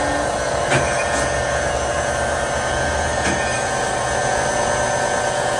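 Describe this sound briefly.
KitchenAid tilt-head stand mixer running steadily as it mixes brownie batter in its steel bowl.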